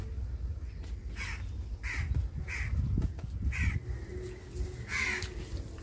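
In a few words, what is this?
crow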